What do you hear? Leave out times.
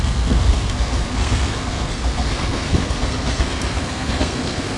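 JR Kyushu 305 series electric train pulling away.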